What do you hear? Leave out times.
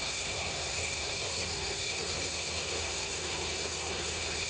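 Rupes LHR 15 random-orbital (dual-action) polisher running steadily with its foam pad working polish over car paint: an even, constant-pitch motor whir and hum.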